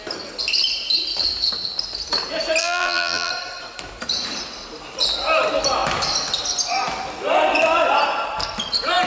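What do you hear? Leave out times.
Live basketball game sound in a large gym hall: a ball bouncing on the wooden court, with players' voices calling out on court. The calls come in short bursts and sharp knocks are scattered throughout.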